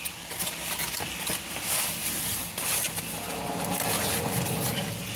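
Scattered light clicks and scrapes of handling close to the microphone, over a low steady vehicle rumble that swells a little about three and a half seconds in.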